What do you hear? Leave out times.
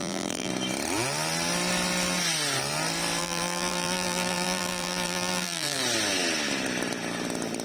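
Stihl FS23 two-stroke grass trimmer engine (32 mm bore, 23 cc) running.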